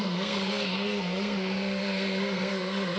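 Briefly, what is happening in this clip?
Dodge Ram pickup's Cummins diesel at full throttle pulling a sled.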